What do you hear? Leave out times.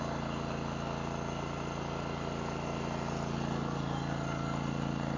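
Muscle Wood hydraulic log splitter's gas engine running steadily, a constant low drone.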